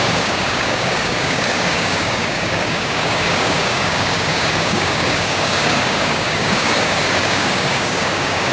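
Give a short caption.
Choppy sea water washing steadily, with wind on the microphone and a faint steady low hum underneath.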